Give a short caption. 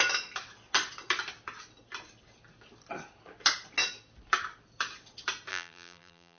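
Cutlery clinking against plates as two people eat at a table: irregular clusters of sharp clicks with short quiet gaps between them.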